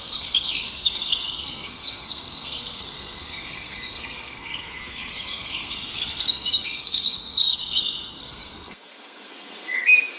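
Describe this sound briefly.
Several wild birds chirping and singing in quick, short notes.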